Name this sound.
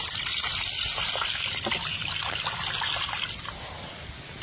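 pouring water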